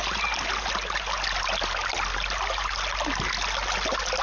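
Creek water trickling steadily over stones, with one sharp click about two seconds in.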